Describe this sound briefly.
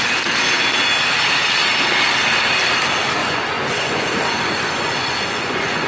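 Diesel switcher locomotive engine running steadily as the locomotive moves along the track, with a continuous drone that swells and eases a little but never stops.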